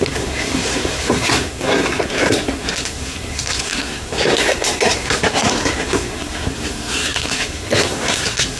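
Irregular light handling noises: scattered taps and clicks with some crinkling, as of things being moved about and set down on a table.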